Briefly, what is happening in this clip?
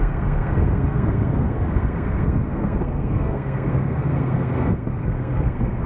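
BMW S1000R's inline-four engine running under way, heard from the rider's position.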